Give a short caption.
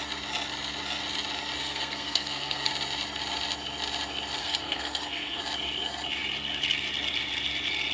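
Scissor blade held in a scissor jig grinding against the stone wheel of a WEN water-cooled wet sharpening system.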